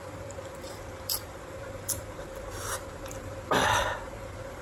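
Eating and handling sounds from sour fruit on a stainless-steel plate: a few faint clicks and taps, then a louder scraping rustle about three and a half seconds in that fades within half a second. A faint steady hum runs underneath.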